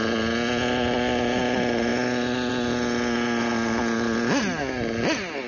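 Losi 8IGHT nitro buggy's small two-stroke glow engine idling steadily, then revved in quick sharp blips, about five in the last two seconds.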